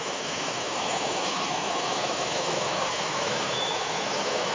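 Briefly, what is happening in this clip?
Steady high-pitched drone of insects in tropical forest.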